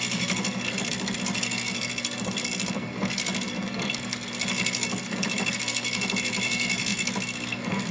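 Small electric motor of a homemade rod-building lathe running steadily, turning a fishing rod blank in its 3D-printed chuck: an even whir with a fast, regular flutter.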